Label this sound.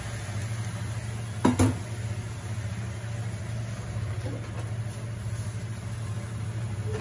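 spatula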